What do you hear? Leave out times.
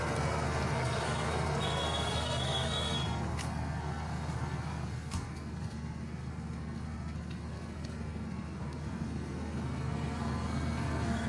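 82.5 kVA diesel generator set running steadily with a constant engine drone.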